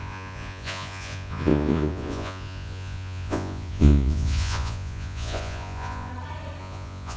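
Kitchen work at a cutting board: scattered knocks and clicks, with two heavier thuds about one and about four seconds in, over a steady low hum.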